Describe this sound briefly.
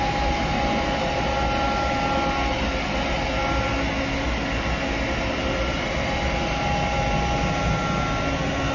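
iLife V3s Max robot vacuum running on a hard floor: a steady motor-and-fan hum with a couple of thin whining tones that drop in and out.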